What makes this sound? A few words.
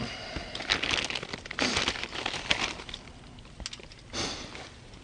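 plastic crinkling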